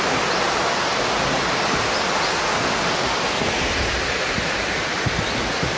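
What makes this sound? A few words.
waterfall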